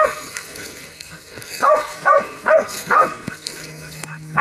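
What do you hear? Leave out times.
Tracking dog barking at a recovered deer it has trailed: about ten short, high barks in quick runs of two to four.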